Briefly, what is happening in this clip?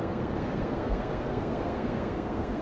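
Wind blowing steadily.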